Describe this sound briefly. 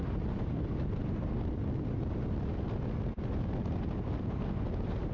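Loud, steady rush of wind buffeting a microphone held out of a passenger train running at speed, over the low rumble of the train on the track.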